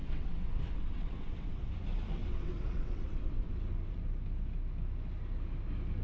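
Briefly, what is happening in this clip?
Truck driving on a highway, heard from the cab: a loud, steady low rumble of engine and road noise.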